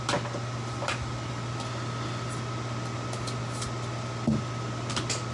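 A few light clicks and taps of plastic card holders being handled and set down, the loudest near the end, over a steady low hum.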